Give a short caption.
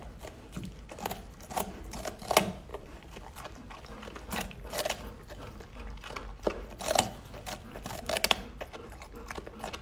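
Golden retrievers crunching and chewing raw vegetables.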